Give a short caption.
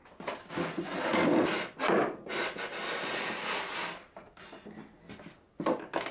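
A wooden panel sliding and scraping into a wooden cabinet frame.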